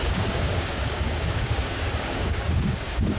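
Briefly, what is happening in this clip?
Gusty hurricane wind from Hurricane Ian rushing through the trees, with low buffeting on the microphone.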